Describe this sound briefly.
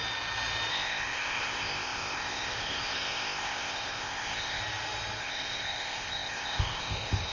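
Electric hair clipper running steadily while cutting hair, a motor whine whose pitch drifts slightly.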